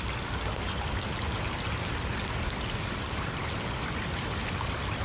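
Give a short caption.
Steady wash of rain and running floodwater.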